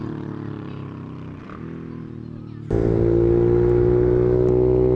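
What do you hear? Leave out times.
Motorcycle engine revving.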